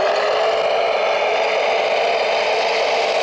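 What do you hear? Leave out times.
Radio-controlled scale model construction vehicles, a wheel loader and a 6x6 truck, driving under power.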